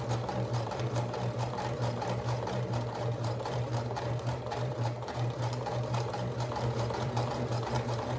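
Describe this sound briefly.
Electric sewing machine running steadily at a constant speed, its needle mechanism producing an even, rapid hum.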